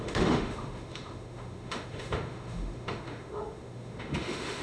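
Oven door being opened and a baking tray handled inside: one sharp clunk about a third of a second in, then several lighter knocks and metal clatters.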